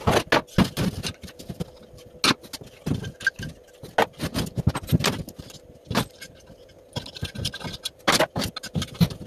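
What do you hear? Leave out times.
Irregular clicks, clinks and knocks of screws, hand tools and heater parts being handled as a diesel air heater is dismantled on a workbench: the plastic cover, the finned aluminium housing and the metal burner tube set down and pulled apart. A faint steady hum sits underneath.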